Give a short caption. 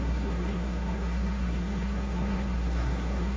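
Steady electrical mains hum on the audio line, with a faint hiss behind it and no change throughout.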